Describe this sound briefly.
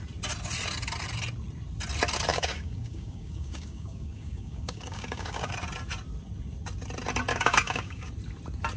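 Repeated scraping strokes of a push broom and a metal rake dragged through shallow water on wet concrete, clearing debris from a clogged curb drain inlet.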